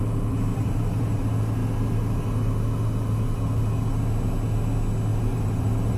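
Daher TBM 910's PT6A turboprop engine and propeller idling on the ground, a steady drone with a low hum under an even hiss, heard from inside the cockpit.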